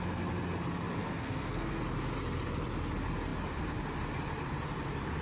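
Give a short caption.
Heavy diesel truck engine running at crawling speed.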